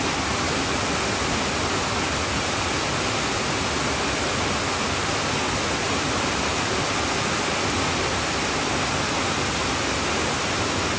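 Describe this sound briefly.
Heavy rain pouring steadily on a tin roof, a dense, even hiss.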